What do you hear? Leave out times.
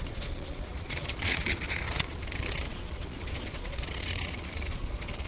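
Plastic K'Nex gear train of a small solar-motor buggy clicking and rattling in short irregular bursts, over a steady low hum.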